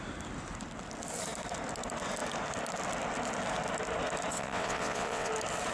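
Train running on the station tracks, its rushing running noise growing steadily louder, with a steady hum coming in about halfway through and scattered sharp crackling clicks throughout.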